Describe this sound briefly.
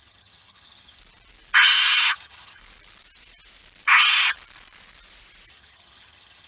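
Barn owls in a nest box.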